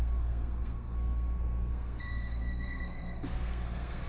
Kaohsiung Station, Taiwan - soundwalk
Toward the station hall, From the station platform